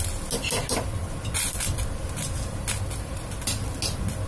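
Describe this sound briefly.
Large pot of water at a rolling boil on a gas stove: a steady bubbling hiss.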